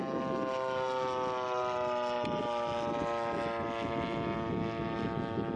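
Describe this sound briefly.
Giant-scale RC aerobatic airplane flying past, its engine and propeller running in a steady drone.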